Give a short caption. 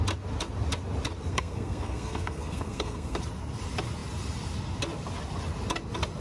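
Metal spatula repeatedly scraping and clanking against a large steel wok as rice noodles are stir-fried, with sharp irregular knocks throughout. Behind it runs a steady low rumble.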